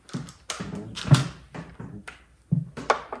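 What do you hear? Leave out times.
Power driver whirring in short bursts, backing out screws from the engine's shrouds, with clicks and knocks of parts being handled.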